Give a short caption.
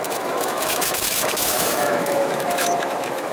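Sped-up time-lapse workshop sound: a rapid run of crackles, scrapes and clicks, with faint tones gliding up and down.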